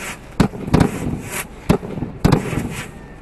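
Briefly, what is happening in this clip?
Aerial fireworks fired close by: a rapid, uneven run of sharp bangs as shells launch and burst overhead, with crackling between some of them.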